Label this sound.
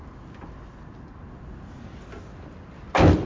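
car door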